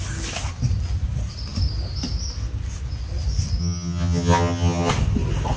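Leaves and thin branches of a small tree rustling and knocking in several short sharp bursts as monkeys climb it, with a faint high chirping call twice in the middle.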